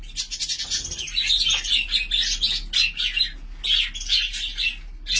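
A flock of budgerigars chattering, a dense run of high twittering and chirps with a few short gaps.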